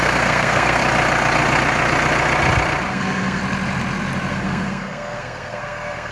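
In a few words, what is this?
tractor engine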